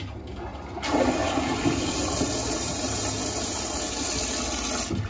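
Ove Lena smart toilet flushing, set off from its remote: a steady rush of water starts about half a second in and stops fairly sharply near the end.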